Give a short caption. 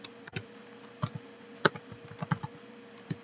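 Computer keyboard being typed on: irregular single keystrokes and short runs of clicks, over a faint steady hum.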